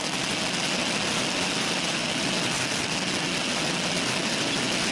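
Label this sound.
wind noise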